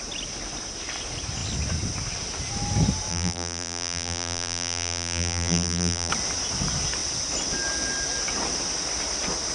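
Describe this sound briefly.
Steady, high-pitched drone of insects in the forest.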